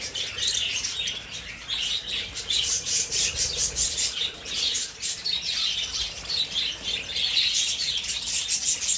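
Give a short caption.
A flock of budgerigars chattering and chirping while they feed, a dense, unbroken stream of short high calls.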